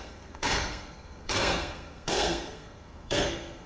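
Meat cleaver chopping through a bone-in cut of raw meat on a wooden log chopping block: four heavy strikes about a second apart, each dying away over about half a second.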